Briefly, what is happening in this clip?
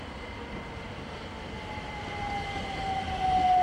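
Southern Class 377 Electrostar electric multiple unit running into the platform, its traction motor whine falling steadily in pitch as it slows, over the rumble of wheels on rail.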